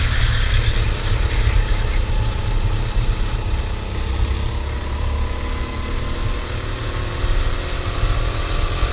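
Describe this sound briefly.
Cadet kart engine running at speed, its pitch rising and falling repeatedly as it accelerates and eases off, with wind rumbling on the microphone.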